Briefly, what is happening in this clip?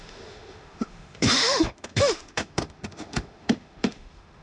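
Water splashing and dripping in a bucket.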